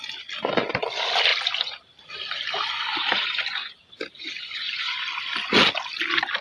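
Water pouring through a perforated plastic basin onto the soil in planting sacks, a steady splashing hiss in spells of a second or two with short breaks. A few sharp knocks from the plastic containers being handled come in the second half, the loudest at the very end.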